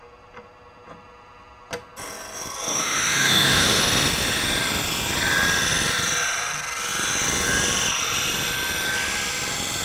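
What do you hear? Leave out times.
A steel skew plane iron being hollow ground against the wheel of a Tradesman DC bench grinder turning at about 1500 RPM.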